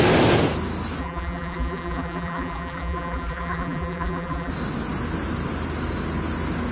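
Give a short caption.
Freight train of covered hopper cars rolling past close by: a loud rumble of wheels on rail with some steady squealing tones.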